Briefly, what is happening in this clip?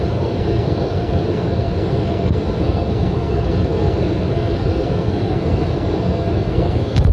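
Hotel room air conditioner running steadily with a faint hum, heard from right on top of the unit.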